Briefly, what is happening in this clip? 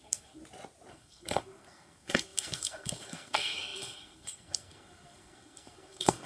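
Scissors cutting and scraping at the tape and cardboard of a toy's packaging box, with scattered sharp clicks and knocks as the box is handled.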